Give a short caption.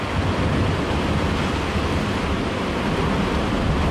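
Sea surf washing against a rocky shore, a continuous rush that swells and eases.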